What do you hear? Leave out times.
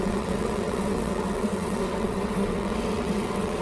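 Airbrush compressor running with a steady hum while air hisses through the airbrush as paint is sprayed.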